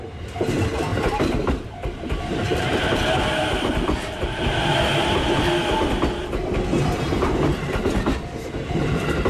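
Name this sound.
level crossing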